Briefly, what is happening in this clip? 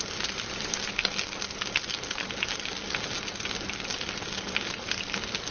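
Ribeye steak sizzling in a hot frying pan: a steady hiss with dense, fine crackling.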